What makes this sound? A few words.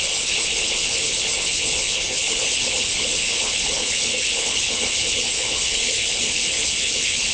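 cicada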